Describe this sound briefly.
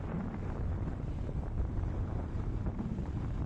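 Wind rushing over the camera's microphone on a moving motorcycle, loud and steady, with the motorcycle's engine running underneath.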